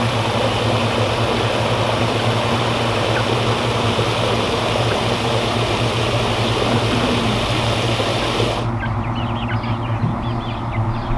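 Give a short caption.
Garden hose with a spray nozzle running, water hissing and splashing as it rinses and fills a tub.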